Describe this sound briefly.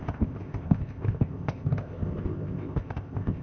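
Blackpool 'Boat' open-top tram running along the track: a steady rumble of steel wheels on rail, with clicks over the rail joints.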